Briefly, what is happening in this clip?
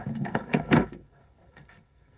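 Plastic Lego bricks clicking and knocking as a built section is pressed together and handled.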